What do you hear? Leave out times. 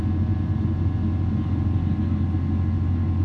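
Boeing 777 cabin noise in the climb after takeoff: the steady drone of the jet engines and rushing air.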